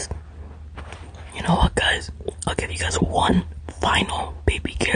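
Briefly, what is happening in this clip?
Crunchy chewing of raw baby carrots close to the microphone.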